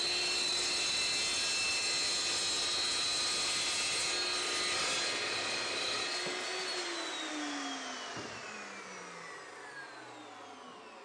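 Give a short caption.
Evolution S380CPS 15-inch dry-cut metal chop saw, its carbide-tipped blade spinning at speed with a high whine.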